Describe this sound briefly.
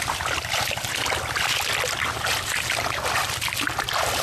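A person wading barefoot through shallow pond water among water hyacinth: irregular splashes and sloshing as each leg moves through the water.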